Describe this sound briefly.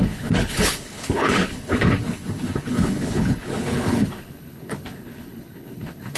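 Overhead trailer cabinet being opened, shut and rummaged.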